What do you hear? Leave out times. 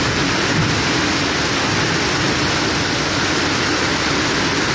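Heavy rain pouring down steadily as a dense, even hiss.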